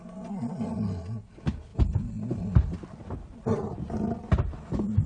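Low roaring and growling that wavers in pitch, broken by several sharp knocks.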